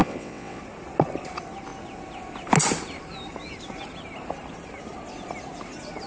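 Three sharp knocks about a second apart, the third the loudest.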